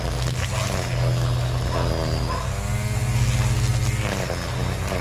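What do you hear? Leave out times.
Gas string trimmer (weed eater) idling.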